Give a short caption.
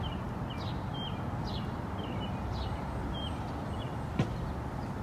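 A small bird chirping over and over in short falling notes.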